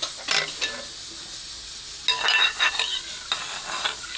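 Kitchenware clinking and scraping: a few light knocks, then a cluster of sharp clinks with a brief ring about two seconds in.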